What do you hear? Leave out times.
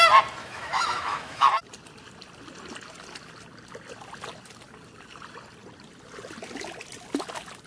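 Animal sounds.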